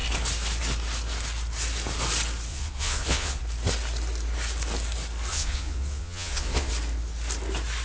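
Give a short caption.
Scattered faint handling noises, light clicks, knocks and rustles, as someone moves about and tidies up beside the work table, over a steady low hum.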